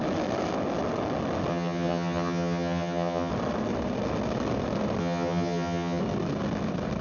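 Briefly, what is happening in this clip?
Soyuz rocket's engines at liftoff: a steady, loud, rumbling roar of rocket exhaust that holds unbroken throughout.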